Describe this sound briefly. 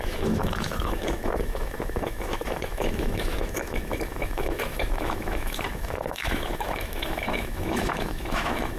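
Close-miked chewing and wet mouth smacks of a man eating puri dipped in mutton curry, a steady run of small clicks.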